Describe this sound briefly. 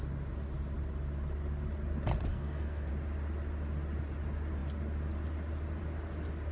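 Car cabin noise while driving.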